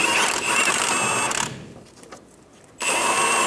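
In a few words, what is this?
impact wrench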